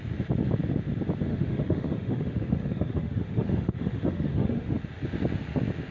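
Steady fan noise with a low, fluttering rumble of air buffeting the microphone.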